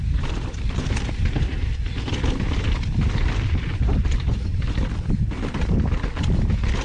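Wind rumble on a chest-mounted action camera's microphone at riding speed, mixed with the tyres on the dirt trail and many short knocks and rattles from a Nukeproof downhill mountain bike over rough ground.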